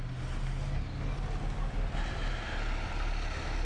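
A motor vehicle passing on the road: a loud low rumble with tyre noise that grows stronger past the middle.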